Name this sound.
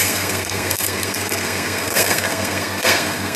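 egg cracking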